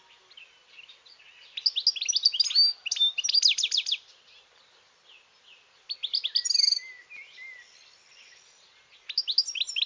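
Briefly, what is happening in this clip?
European goldfinch singing.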